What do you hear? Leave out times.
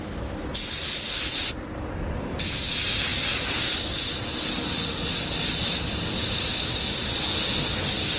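Airbrush spraying paint.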